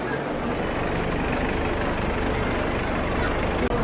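Street traffic noise with a motor vehicle engine running close by, a steady low hum under the general street din. It breaks off abruptly just before the end.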